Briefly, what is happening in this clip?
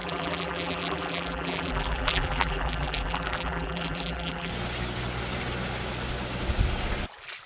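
Outdoor sound from several shots cut together.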